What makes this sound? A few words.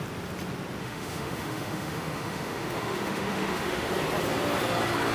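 traffic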